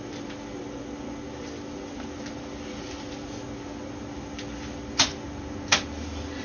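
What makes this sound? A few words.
vehicle interior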